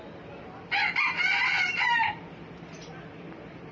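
A rooster crowing once, a loud pitched call of about a second and a half, starting about a second in.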